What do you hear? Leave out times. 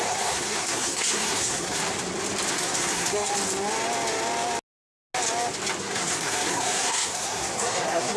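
BMW M3 rally car engine driven hard on a gravel stage, revving up and dropping over and over through gear changes.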